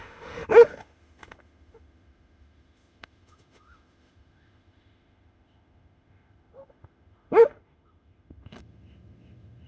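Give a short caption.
Large dog barking.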